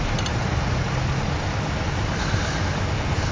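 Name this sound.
traffic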